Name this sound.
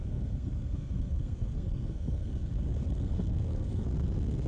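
graphics card fan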